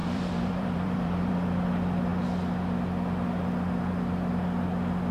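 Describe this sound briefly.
Diesel engine of a GO Transit commuter train idling at the platform: a constant low drone that holds steady, not yet pulling away.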